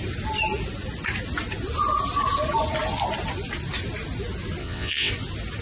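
Rainforest birds calling in the early morning: scattered whistles and short sharp notes over a faint background hiss, the loudest a quick downward-sliding call about five seconds in.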